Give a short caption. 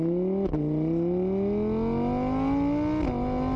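Car engine accelerating up through the gears: its pitch climbs, drops back at each of three gear changes.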